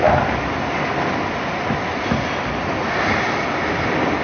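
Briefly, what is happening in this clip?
Seoul Subway Line 2 train running into a station and braking to a stop.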